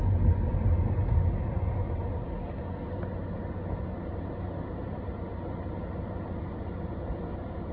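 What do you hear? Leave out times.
A vehicle's engine running steadily.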